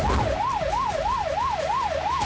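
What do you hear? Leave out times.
A siren yelping fast.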